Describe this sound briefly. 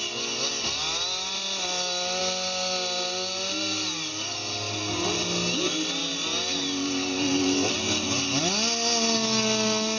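Two-stroke chainsaw carving a wooden log, its engine pitch rising and falling over and over as it bites into the wood and eases off.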